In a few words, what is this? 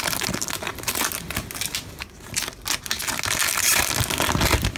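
booster pack wrapper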